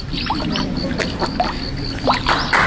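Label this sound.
applause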